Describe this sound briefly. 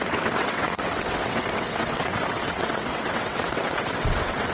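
Heavy rain pouring onto and off a tent's flysheet: a steady, dense patter of drops.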